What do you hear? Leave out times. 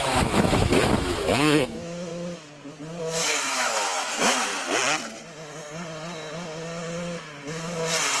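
Kawasaki KX250 two-stroke dirt bike engine revving hard and letting off over and over as the bike accelerates, shifts and jumps, its pitch sweeping up and down.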